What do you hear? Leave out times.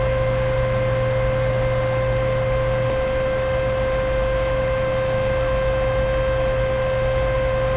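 Steady electrical hum.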